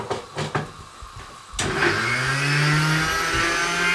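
A few light knocks, then about two seconds in an electric blender motor starts suddenly, its pitch rising as it spins up, and runs steadily, grinding onion, tomato, ginger and garlic with a little water into a fine paste.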